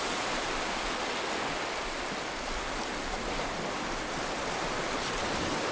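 A steady rushing hiss like surf, swelling into a soft whoosh about five seconds in.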